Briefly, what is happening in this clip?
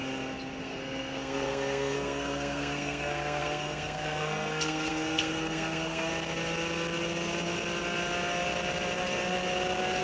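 BMW E46 M3 race car's straight-six engine heard from inside the cockpit under hard acceleration, its pitch climbing steadily through the revs.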